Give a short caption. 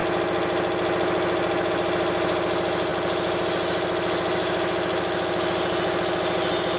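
High-pressure air-cooled air compressor running steadily: a continuous mechanical drone with a fast pulsing beat underneath, and a steady hiss of air over it.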